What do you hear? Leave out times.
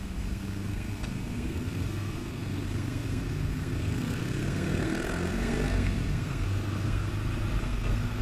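Motorcycle engine running steadily at low town speed.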